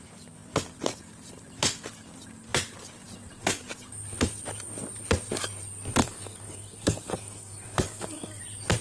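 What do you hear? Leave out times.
A hoe blade chopping into dry soil.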